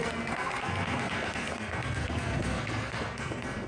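A small group of people clapping after a speech, with faint voices mixed in.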